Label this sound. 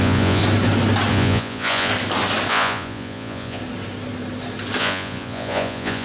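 machine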